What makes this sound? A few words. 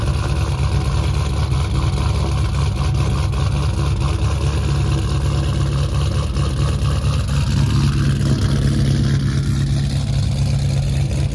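car engine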